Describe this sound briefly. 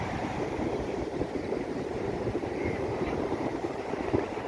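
Sea surf breaking on the shore, with wind buffeting the microphone.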